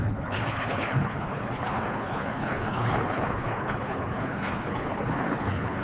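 Ice hockey play on a rink: a steady hiss of skates on the ice, echoing in the arena, with several sharp clacks of sticks and puck at irregular moments. A low rumble fades out about half a second in.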